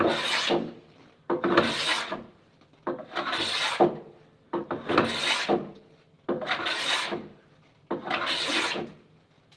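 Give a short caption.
Metal hand plane cutting along a glued-laminated wooden board.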